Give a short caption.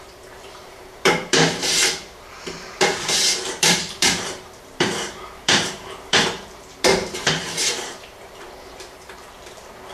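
Metal ladle knocking and scraping against the inside of a large stainless steel pot as it is stirred.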